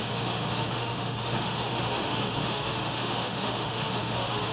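Heavy rain falling steadily on a moving truck's windshield and cab, heard from inside the cab, over the steady low hum of the truck's engine and road noise.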